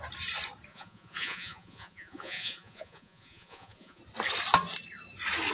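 Milk squirting from a cow's teats into a steel bucket during hand-milking: a hissing spurt about once a second, with one sharp knock a little under four and a half seconds in.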